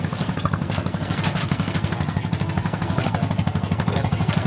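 An engine running steadily at low speed, with a fast, even pulse.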